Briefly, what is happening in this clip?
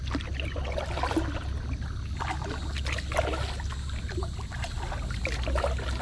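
Kayak paddle strokes in calm water.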